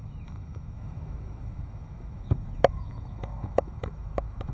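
Soccer ball being juggled with Adidas F30 boots: a run of short, sharp touches, two or three a second and unevenly spaced, starting about halfway through.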